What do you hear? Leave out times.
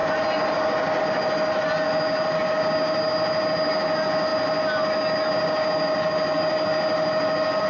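Helicopter turbine engine and rotor running with a steady high whine, heard from inside the cabin.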